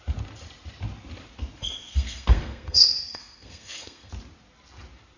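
Footsteps on a wooden sports-hall floor, irregular soft thumps, with two short shoe squeaks about one and a half and two and a half seconds in.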